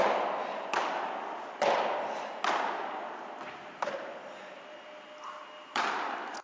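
Padel ball struck back and forth with solid padel rackets in a rally, about seven sharp hits roughly a second apart, each echoing in a large indoor hall. The sound cuts off suddenly near the end.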